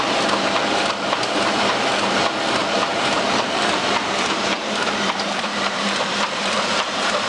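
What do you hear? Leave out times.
Ryobi 3302H two-colour sheetfed offset press running.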